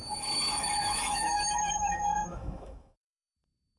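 Freight train of open wagons rolling past, its wheels squealing with high steady tones over the rumble of the wagons. The sound cuts off suddenly about two and a half seconds in.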